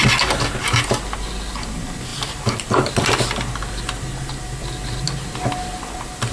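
Light clicks and snips of small scissors cutting and stripping the insulation off electrical wire, with one sharper click about three seconds in.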